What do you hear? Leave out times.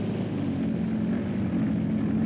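Twin Zenoah ZG 45 two-stroke petrol engines of a giant RC Dornier Do 335 model running on the ground, in the aircraft's nose-and-tail push-pull layout.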